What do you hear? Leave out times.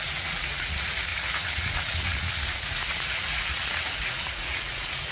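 Steady hiss of rain falling on an umbrella and on wet pavement, mixed with the spray of splash-pad fountain jets, with an uneven low rumble underneath.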